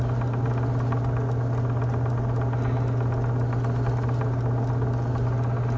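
Magpie Daedalus spinning wheel running steadily, its flyer and bobbin whirling as yarn is drawn on: an even hum with a fine, rapid ticking patter over it.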